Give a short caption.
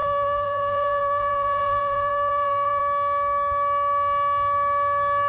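Electromechanical outdoor warning siren, which the uploader takes for a Federal Signal Model 2, sounding the Alert signal: one loud, steady tone held without rising or falling.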